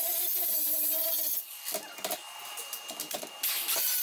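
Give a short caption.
Angle grinder grinding the edges of a plasma-cut steel plate: a steady motor whine over the hiss of the disc on metal.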